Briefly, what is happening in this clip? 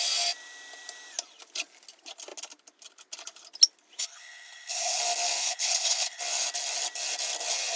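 A bowl gouge cutting the inside of a spinning bowl of green, wet black walnut on a wood lathe.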